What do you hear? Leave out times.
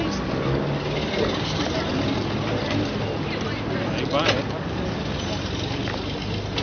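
People talking at a distance, with no clear words, over a low steady hum of a vehicle engine running.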